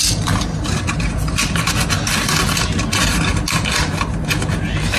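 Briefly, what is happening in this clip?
Close handling of packaging: a card tablet box, a blister pack and a plastic treat pouch.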